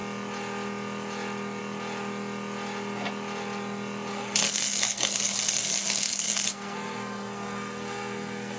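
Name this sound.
arc welder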